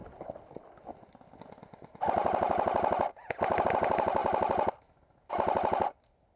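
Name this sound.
airsoft gun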